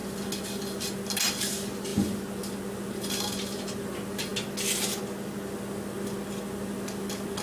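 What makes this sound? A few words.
cat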